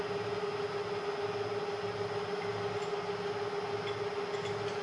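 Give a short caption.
Bridgeport Series 1 milling machine's 2 HP variable-speed J-head running steadily after the repair of its noisy drive, a hum with a steady whine, while its parts are tightened up with the machine running.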